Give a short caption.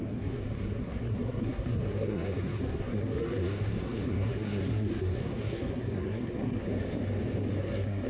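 Amtrak Silver Star passenger train under way, heard from inside the car.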